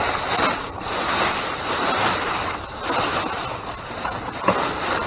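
Rustling, shuffling noise of packages and bags being rummaged through in a dumpster, swelling and fading every second or two.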